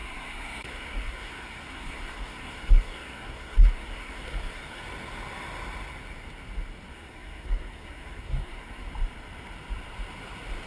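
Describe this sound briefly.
Shallow surf washing and hissing, with wind buffeting an action-camera microphone and irregular low thumps from bumps on the camera. A few sharper knocks stand out.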